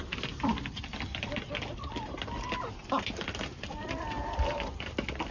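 Chickens pecking feed at a feeder: many quick, irregular taps, with soft hen clucks and a longer low trilling call among them.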